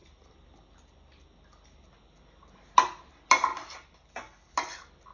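Metal spoon clinking and scraping against a bowl of rice as food is scooped. About two and a half seconds in comes the loudest clink, followed by a quick run of clinks and scrapes, then two lighter taps near the end.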